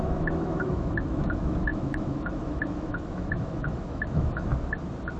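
Car turn-signal indicator ticking steadily, about three ticks a second, over the low rumble of engine and road noise inside the car's cabin.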